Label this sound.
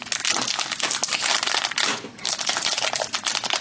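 foil bag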